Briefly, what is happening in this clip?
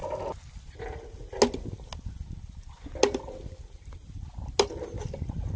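Hatchet chopping branches on a wooden chopping block.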